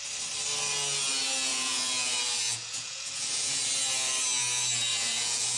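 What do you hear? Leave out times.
Corded angle grinder switched on and spinning up with a steady whine.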